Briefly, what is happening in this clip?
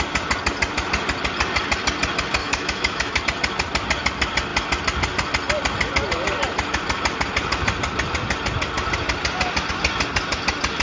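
Engine running at a steady speed with an even, rapid thumping beat, driving a fairground swing ride.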